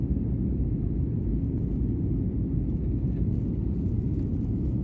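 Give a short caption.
Steady low rumble of an airliner's engines and rushing air, heard from inside the passenger cabin during the approach to landing.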